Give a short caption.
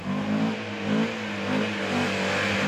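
Rally cars passing one after another at speed on a gravel stage, their engines revving high and dropping again and again as they shift gears and lift for corners, with bursts of tyre and gravel noise.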